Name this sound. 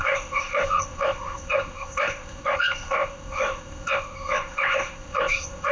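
dog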